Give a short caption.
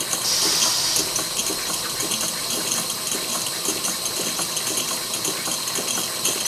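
Three small Cotswold Heritage model steam engines, including an Ariel and a Perseus, running unloaded on steam from a small gas-fired boiler: a fast, steady mechanical clatter over a continuous steam hiss. A few short, louder hisses break in now and then.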